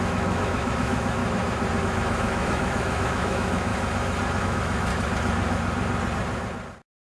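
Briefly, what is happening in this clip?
Fishing boat's engine running steadily under way.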